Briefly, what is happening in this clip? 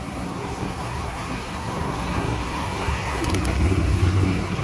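Road and wind noise from riding a scooter through highway traffic.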